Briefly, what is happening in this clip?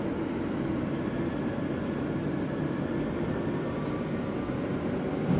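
Running noise inside an AnsaldoBreda Sirio light-rail tram moving along its track.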